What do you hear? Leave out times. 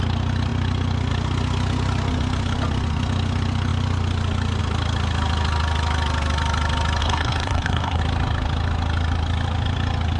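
Vintage farm tractor engine running steadily.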